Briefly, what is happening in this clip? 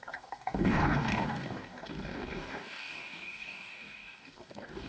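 Heard underwater: churning and bubbling water at a diver's entry.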